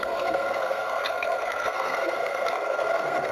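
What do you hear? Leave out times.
Underwater recording: a steady mechanical drone carried through the water, with the gurgle of a diver's exhaled bubbles.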